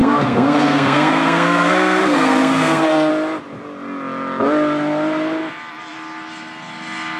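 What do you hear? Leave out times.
Rally car engines revving hard on a tarmac stage, the pitch climbing and falling through gear changes as the cars brake for corners and power out of them.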